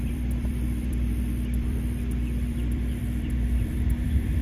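Outdoor field ambience: a steady low rumble, with a faint steady hum and a high hiss that pulses about twice a second.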